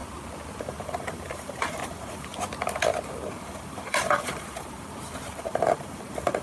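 Scattered small plastic clicks and taps from handling a GoPro Hero's plastic case while working its latch to take it off, with the sharpest pair of clicks about four seconds in.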